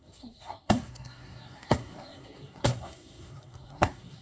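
Knife chopping at the rind of a small jackfruit while peeling it: five sharp knocks about a second apart.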